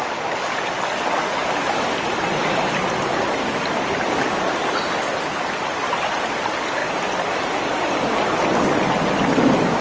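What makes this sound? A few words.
stream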